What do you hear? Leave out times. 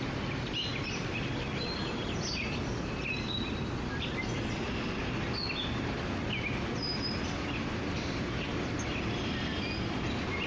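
Small birds chirping repeatedly, in short calls scattered throughout, over a steady low background rumble of outdoor noise.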